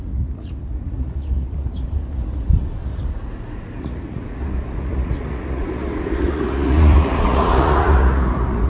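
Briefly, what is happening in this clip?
A car driving past on the street.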